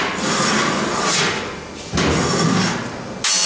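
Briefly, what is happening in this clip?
Tin snips cutting galvanized sheet steel in several uneven strokes.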